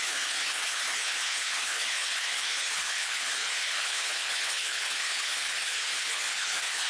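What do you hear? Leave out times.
Hose-fed spray gun spraying wet spackle onto a wall: a steady, unbroken hiss of air and spray.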